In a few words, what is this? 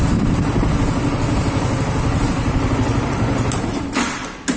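motorbike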